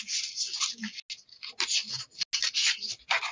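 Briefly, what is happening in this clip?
Pleated paper fans rustling as hands press and fit them together: a series of short, irregular paper scrapes.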